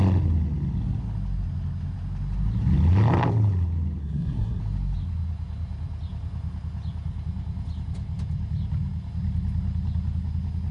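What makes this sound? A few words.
car exhaust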